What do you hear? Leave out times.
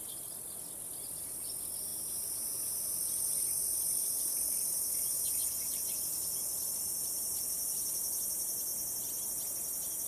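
Steady high-pitched evening insect chorus.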